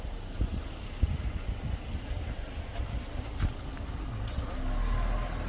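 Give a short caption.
An SUV comes up from behind and passes close on a narrow paved path.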